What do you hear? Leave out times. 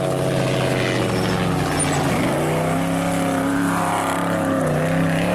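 Trophy truck race engine revving hard as the truck launches and speeds past.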